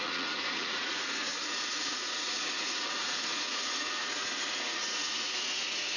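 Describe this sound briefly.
Electric wood planing machine running, its cutter head planing a long timber that is fed through.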